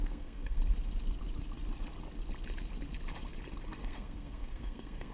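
A hooked fish splashing and thrashing at the water's surface beside a small boat as it is reeled in, with the splashing busiest in the middle of the stretch, over a steady low rumble.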